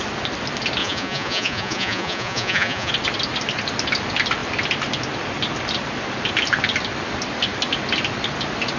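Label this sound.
rain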